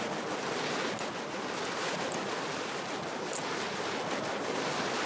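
Steady, loud rushing noise, with a few faint high ticks.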